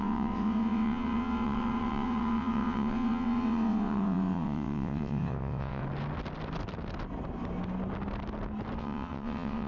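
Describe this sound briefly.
Electric go-kart motor whining steadily at speed.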